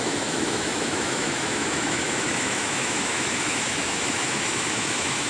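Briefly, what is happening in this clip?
Drinking water gushing from a burst water main.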